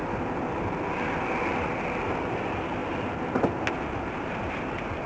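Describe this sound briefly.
Steady road and engine noise of a car driving on a highway, picked up inside the cabin by a dashcam.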